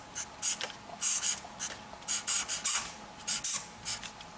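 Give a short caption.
Marker pen writing letters on a white surface: a quick run of short, dry scratchy strokes, one for each line of each letter, with brief gaps between letters.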